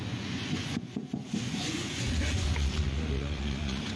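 Handheld microphone being picked up and handled: a few short knocks a little over a second in, then a steady low rumble from about halfway on.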